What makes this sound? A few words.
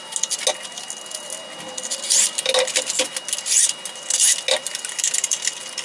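impact driver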